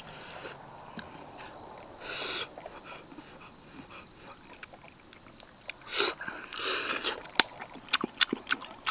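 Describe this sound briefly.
Insects chirring steadily in several high tones.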